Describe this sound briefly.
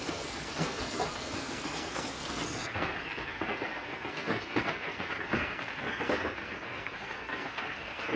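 Heavy hailstorm.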